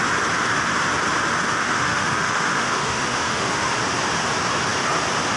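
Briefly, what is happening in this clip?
A steady, even hiss, like rushing air, with no pitched machine sound or knocks in it.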